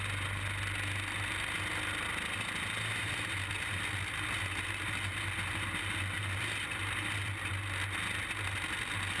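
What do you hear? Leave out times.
Quarter midget race car's small engine, heard from on board, running at a steady low speed under caution without revving up or down.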